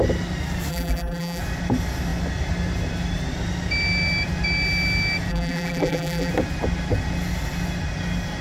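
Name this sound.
multimeter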